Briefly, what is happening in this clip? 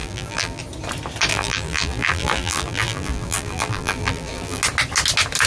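Flat mixing stick clicking and scraping against the sides of a clear plastic cup while stirring thick epoxy resin mixed with colloidal silica.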